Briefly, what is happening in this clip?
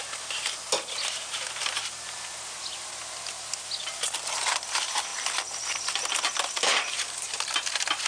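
Metal tongs and serving utensils clinking and tapping against sheet pans and plates: scattered, irregular clicks while grilled pineapple slices and foil-wrapped fruit are moved and plated.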